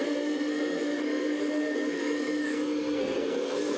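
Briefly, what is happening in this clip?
1/14 scale Lesu Aoue ET26L RC hydraulic excavator's electric hydraulic pump whining steadily as the boom and bucket work, its pitch shifting slightly with the load.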